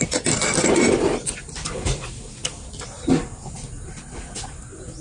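Metal spoon stirring coffee in a mug, clinking and scraping against the sides for about the first second, then a few light taps.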